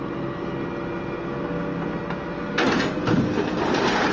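Leach Sanicruiser garbage truck's hydraulic lift raising and tipping a steel commercial dumpster, with the truck running at a steady whine. About three seconds in, a louder rushing clatter sets in as the dumpster's load spills into the hopper.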